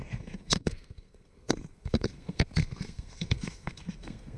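Irregular knocks, clicks and clunks as a Yamaha RD 350 motorcycle is rocked back and forth by hand, with its parts rattling and shifting. The bike is rocked to mix the bit of two-stroke oil the owner adds into the fuel in the tank.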